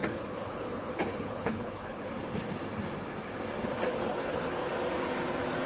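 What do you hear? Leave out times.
InterCity 225 Mark 4 passenger coaches running past close by: a steady rail rumble with a steady hum and wheels clicking over the rail joints.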